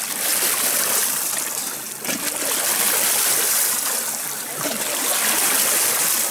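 Lake water lapping and splashing, a steady hissing wash of small waves that swells and eases a little.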